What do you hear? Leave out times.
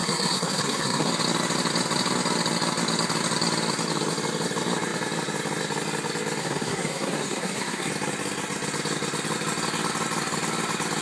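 Mercury 60 hp outboard motor running at idle just after a cold start, following a couple of days unused.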